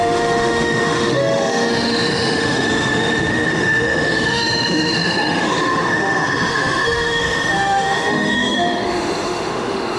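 Boston MBTA Red Line subway train moving along a station platform: a dense rumble of running cars with a steady high whine and gliding metal-on-rail wheel squeals, slowly fading.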